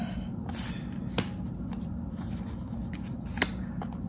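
Paper trading cards being flipped through by hand: faint sliding and rubbing of card stock against card stock, with two sharp ticks about one and a half seconds in and near the end. A low steady hum sits underneath.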